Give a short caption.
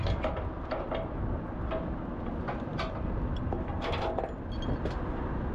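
Ratchet wheel strap on a car transporter being tightened and handled, giving irregular metallic clicks and knocks. Under it runs a steady low engine rumble.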